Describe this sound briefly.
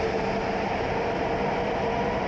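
W7 series Shinkansen train pulling out of the station: its traction motors whine in two tones that rise steadily in pitch as it accelerates, over the rumble of the moving cars.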